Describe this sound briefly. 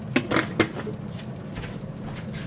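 Thick tomato pasta sauce plopping from a jar into a frying pan of browned ground beef, with a few short knocks and splats.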